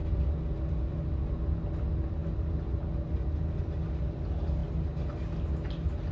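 Typhoon wind and rain heard from inside a building: a steady low rumble, with a few faint ticks near the end.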